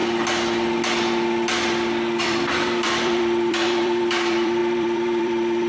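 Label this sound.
hydraulic baler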